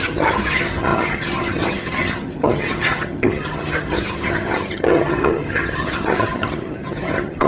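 A red silicone spoon stirring and scraping lemon garlic butter sauce around a skillet, in irregular strokes with light knocks against the pan. The loudest knock comes near the end.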